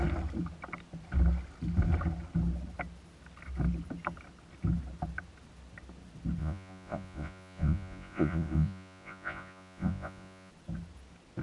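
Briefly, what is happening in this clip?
Irregular knocks, bumps and splashes on a plastic kayak as a small striped bass on an umbrella rig is swung aboard and handled, with short sharp clicks among the thuds.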